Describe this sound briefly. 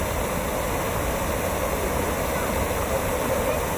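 Steady rushing of a flash-flood front as muddy water surges down a rocky ravine bed during a tropical storm.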